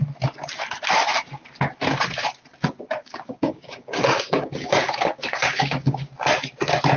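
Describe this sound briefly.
Hobby box of trading cards being unwrapped and opened by hand: irregular crinkling and tearing of the plastic wrap, rustling, and light clicks and knocks as the card packs are pulled out and set down on a glass counter.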